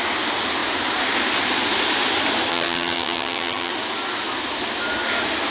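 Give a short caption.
Sea surf churning and washing over shoreline rocks: a steady rush of breaking white water.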